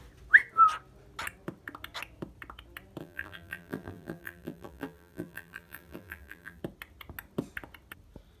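A cockatiel gives a short whistled chirp that sweeps up and back down, then a second shorter chirp. A long run of quick, soft clicks follows, about four a second, and stops shortly before the end.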